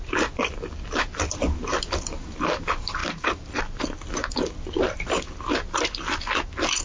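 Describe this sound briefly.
A person chewing and crunching food close to the microphone: a dense, uneven run of wet clicks and crackles.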